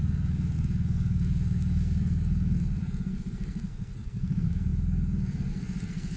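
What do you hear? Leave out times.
Small outboard motor on an inflatable boat running steadily under way, its level easing and picking up again a couple of times.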